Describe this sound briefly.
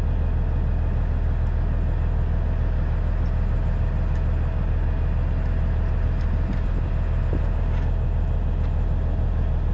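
A truck's diesel engine idling: an even, unchanging low rumble.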